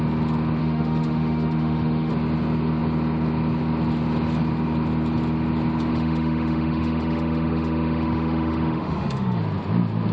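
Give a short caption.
The naturally aspirated two-rotor 13B rotary engine of a 1987 Mazda RX-7 with headers and straight pipes, heard from inside the cabin while cruising at steady speed. Its note holds steady.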